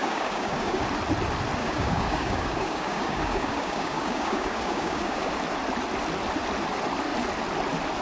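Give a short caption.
Shallow stream flowing over stones: a steady, even rush of running water.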